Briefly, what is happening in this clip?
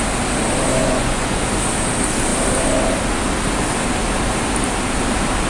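Steady, even rushing background noise with a few faint brief tones.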